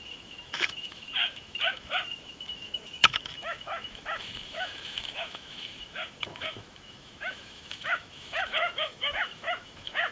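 Dachshunds giving tongue on a wild boar: short high yelping barks in irregular bursts, coming thickest near the end. A sharp snap about three seconds in.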